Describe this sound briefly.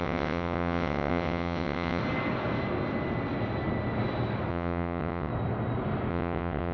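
C-17 Globemaster III's four turbofan jet engines at high power as it climbs away after takeoff.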